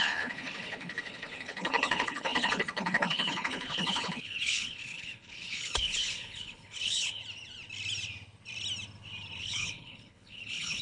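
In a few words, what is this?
toy motor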